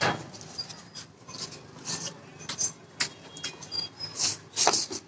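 Hands handling a cardboard shipping box, tapping, sliding over it and picking at its packing tape: an irregular run of short scrapes and knocks, the loudest about four and a half seconds in.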